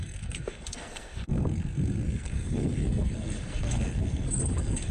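Banshee Spitfire full-suspension mountain bike rolling fast over rocky singletrack: a rough rumble of tyres and suspension on rock and dirt, with scattered sharp clicks and rattles. It gets louder after a sharp knock about one and a half seconds in.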